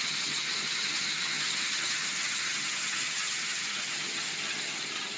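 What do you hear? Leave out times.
N-scale model shinkansen trains running on Kato Unitrack.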